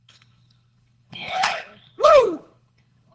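A putted disc hitting the metal chains of a disc golf basket with a short sharp clink about one and a half seconds in, going in for a birdie. A loud cheering shout follows right after.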